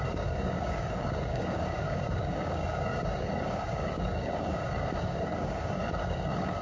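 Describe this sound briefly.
Hand-turned stone quern grinding grain: a steady rough rumble of the upper millstone turning on the lower one.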